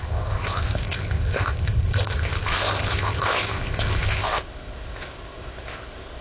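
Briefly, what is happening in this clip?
Stream water sloshing and trickling as a woven basket of shrimp is rinsed in it, with scattered small clicks.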